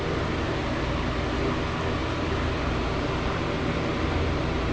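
Steady rushing air noise with a low hum from a running fan.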